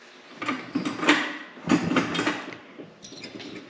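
A cluster of short knocks and rubbing handling sounds, then a few fainter ticks.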